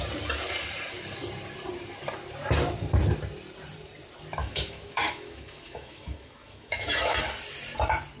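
Metal spoon scraping and clanking against a metal cooking pot as cooked lamb is dished out: a few sharp knocks, the loudest about two and a half seconds in.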